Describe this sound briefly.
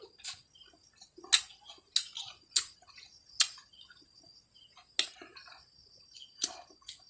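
Close-up chewing of crisp, unripe Indian mango: a dozen or so sharp crunches and mouth smacks at irregular intervals.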